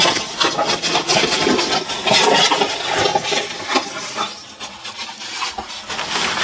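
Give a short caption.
Hand work on a car's interior while the rear seat and plastic pillar trim come out.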